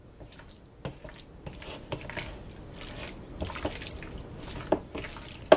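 A spoon stirring and folding mayonnaise-dressed potato salad in a mixing bowl: irregular wet squelching and scraping, with a few sharper clicks of the spoon against the bowl in the last couple of seconds.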